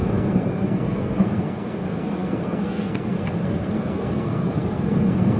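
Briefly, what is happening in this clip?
Steady cabin noise inside an Airbus A380 airliner in flight: an even, low rumble of engines and airflow, with a couple of faint clicks.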